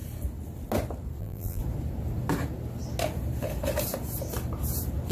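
Cup and containers being handled and set down on a table: a few light clicks and rattles, with two sharp knocks, one about half a second in and a louder one near the end.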